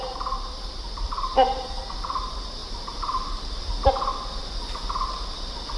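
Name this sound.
hornbill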